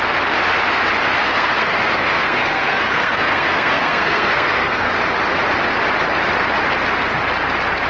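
A large audience applauding, a dense, even wash of clapping that eases off slightly near the end.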